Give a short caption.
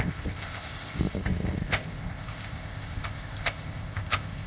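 Home-built tractor's Volvo six-cylinder engine running under load as it pulls a loaded firewood trailer, with repeated clunks and knocks as the trailer bumps over rough ground.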